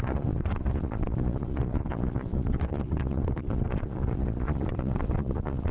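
Wind buffeting the microphone of a small boat running at speed across choppy open water, with many quick knocks as the hull slaps the chop. The sound cuts off suddenly just before the end.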